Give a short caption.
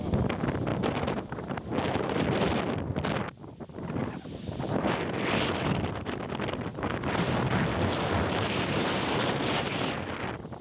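Loud wind buffeting a phone's microphone: a rough rushing rumble that swells and fades in gusts.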